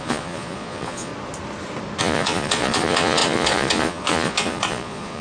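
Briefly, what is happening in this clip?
A utensil knocking and scraping against a stainless steel mixing bowl while thick chocolate whipped cream is worked and scooped.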